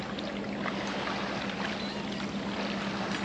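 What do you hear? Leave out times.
Water splashing and sloshing as a catch of fish is released from the keepnet back into the river, with a few sharper splashes, a steady low hum and wind on the microphone.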